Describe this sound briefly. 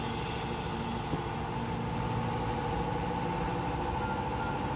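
Steady hum of a machine running, with a few sharp knocks.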